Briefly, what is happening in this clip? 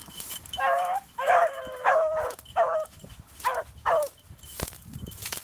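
Young beagles giving tongue on a rabbit trail.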